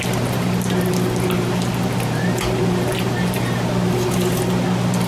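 Silicone spatula scraping thick, wet chicken pot pie filling from a metal mixing bowl into a foil pan: soft squishy scrapes and light clicks, with one sharper tap about halfway through. A steady low hum runs underneath.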